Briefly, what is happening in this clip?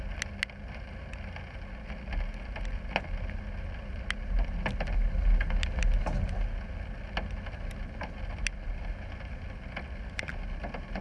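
Land Rover Discovery's 300 Tdi four-cylinder turbodiesel running at low revs as the 4x4 crawls through mud and over rocks.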